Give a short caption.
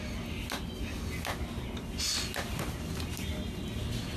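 Sleeved trading cards being handled at a table.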